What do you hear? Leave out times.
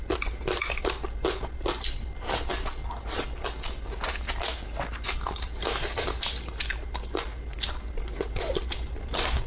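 Close-miked eating: a person biting and chewing braised pork and vegetables, a steady stream of short crunches and mouth clicks.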